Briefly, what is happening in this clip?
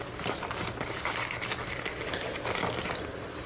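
Paper album pages and tags rustling as they are handled, with scattered light clicks, over a low steady hum.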